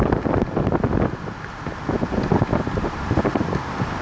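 Wind buffeting the microphone of a moving car, gusting unevenly over the car's road noise, easing for a moment about one and a half seconds in.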